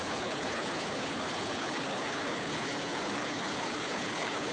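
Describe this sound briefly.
Bixler 3 foam plane's electric motor and pusher propeller running steadily, recorded on board under heavy wind rush.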